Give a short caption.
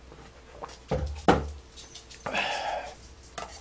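Small plastic yogurt-drink bottles being handled and knocked on a table.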